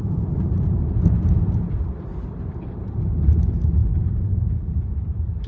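Steady low rumble of a car's engine and tyres on the road, heard from inside the cabin while driving, dipping a little about halfway through before rising again.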